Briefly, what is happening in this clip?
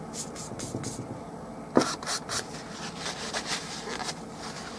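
Large flat bristle brush loaded with oil paint scrubbing and dabbing across a canvas, a soft scratchy rubbing broken by scattered sharp taps and clicks.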